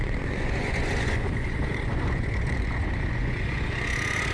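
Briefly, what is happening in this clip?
Engine noise and heavy wind rumble on the microphone from riding along a road.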